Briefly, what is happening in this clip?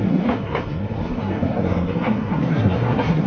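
Passenger train rolling slowly, a steady rumble from the carriage with irregular clacking of the wheels over the rail joints.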